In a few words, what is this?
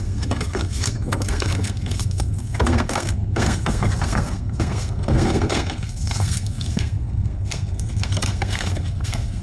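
plastic bag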